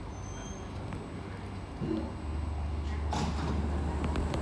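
Sliding passenger doors of an SMRT C151C electric train closing: a short burst of noise about three seconds in, then a few sharp clicks near the end, over the train's steady low hum.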